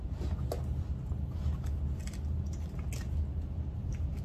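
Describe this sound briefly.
Handling noise from a fireproof lipo safe bag: its fabric rustles and crinkles with scattered small clicks as a charging lead is worked through the opening, over a steady low hum.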